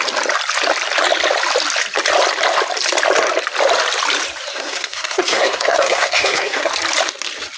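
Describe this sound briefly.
Water splashing and sloshing in a plastic basin as papaya leaves are washed by hand, plunged and swished through the water and lifted out dripping.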